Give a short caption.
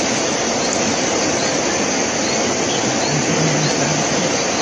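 Steady high-pitched insect chorus from the riverside vegetation.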